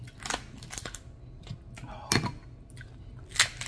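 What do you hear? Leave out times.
Snow crab leg shells being cracked and snapped apart by hand as the meat is pulled out: a few sharp cracks and snaps.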